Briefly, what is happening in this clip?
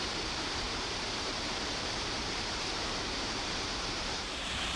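Steady rushing of wind and the ferry's churning wake heard from the open deck, with a low rumble underneath.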